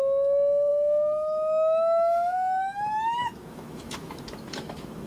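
A person's voice holding one long 'ooh' that slides slowly and smoothly upward in pitch, then breaks off sharply about three and a half seconds in. Light scattered clicks follow.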